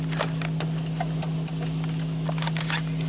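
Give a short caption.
A steady low machinery hum heard from inside a car's cabin in an automatic car wash bay, with scattered sharp clicks and light rattles.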